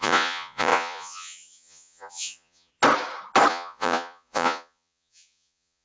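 A metal sheet pan of piped macaron batter banged down hard on a wooden board: two loud bangs, then after a pause four more about half a second apart. The rapping knocks air bubbles out of the macaron shells before baking.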